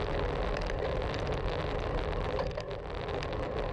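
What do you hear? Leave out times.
Wind and riding noise on a GoPro's microphone during a bicycle ride.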